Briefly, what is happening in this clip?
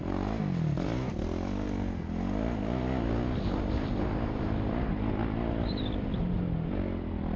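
Motocross dirt bike engine revving up and down as the rider works the throttle around the track, pitch rising on the straights and dropping into the turns, heard from a camera mounted on the bike or rider.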